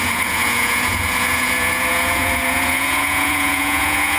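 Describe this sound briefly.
Legend race car's Yamaha four-cylinder motorcycle engine at racing speed, heard from inside the car.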